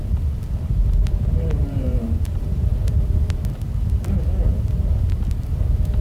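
Crackly playback from a worn vinyl record of a lo-fi tape recording: a steady low rumble with scattered sharp clicks of surface noise. A brief faint voice sounds about one and a half seconds in.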